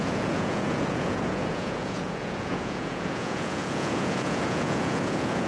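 Ocean surf washing onto a sandy beach, a steady rushing wash of breaking waves that swells louder in the second half.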